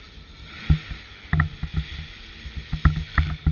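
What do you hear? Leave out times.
Radio-controlled helicopter flying aerobatics, its rotor and motor giving a steady whir.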